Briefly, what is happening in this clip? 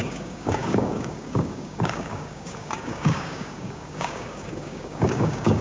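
Badminton rally.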